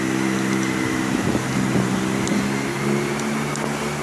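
A motor running steadily, a low even hum that wavers slightly about midway, with a few faint ticks over it.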